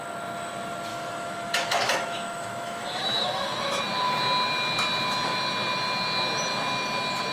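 Steady roar of a glass studio's gas-fired furnace and blowers, with a thin whine over it. A few short knocks come about one and a half seconds in. About a second later a higher whine starts and the roar grows a little louder.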